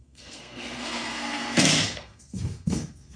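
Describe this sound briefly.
Hands-on work on a plywood cabinet.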